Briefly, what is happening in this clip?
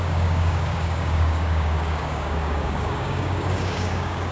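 Freightliner Class 66 diesel locomotive running light, its two-stroke V12 diesel giving a low, steady drone that fades away as it pulls off.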